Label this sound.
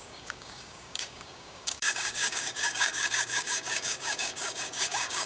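hacksaw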